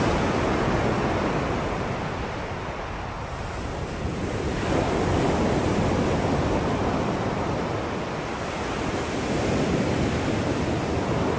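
Ocean surf breaking and washing up a pebble beach. The rush of water swells and eases with each wave, about three times.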